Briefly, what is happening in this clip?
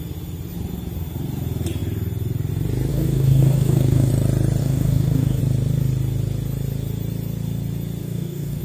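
A motor engine passing by.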